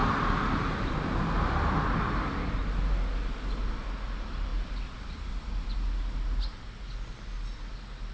北部橫貫公路40號, Fuxing Dist., Taoyuan City - In the small temple
In the small temple, sound of birds
Traffic sound, Chicken cry
Zoom H2nMS+XY